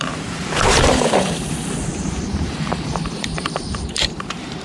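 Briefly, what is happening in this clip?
Light spinning rod and reel being cast and worked.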